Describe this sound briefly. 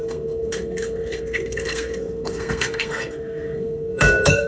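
Eggs being cracked one after another on the rim of a mixing bowl.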